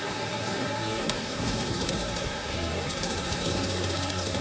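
A steady electrical hum from bench equipment, with a quick run of light, fine scratching ticks in the middle as a small brush works over the motherboard's surface.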